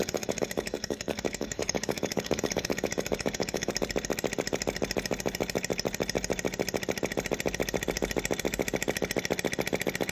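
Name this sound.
model engine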